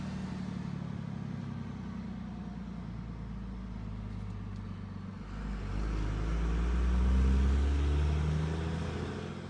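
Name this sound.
car engine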